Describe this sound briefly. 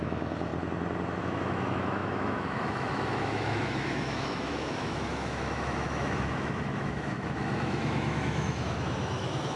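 Convoy of heavy trucks, Scania and Mercedes-Benz Actros tractor units among them, passing close one after another: steady diesel engine drone and tyre noise on the asphalt.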